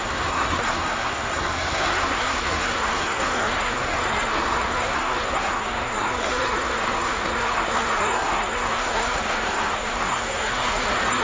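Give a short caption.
Jet engines of a Boeing 777 freighter (GE90-110B1 turbofans) running at taxi power.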